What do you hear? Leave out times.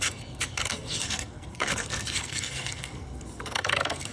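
A sheet of sandpaper being folded, creased and handled.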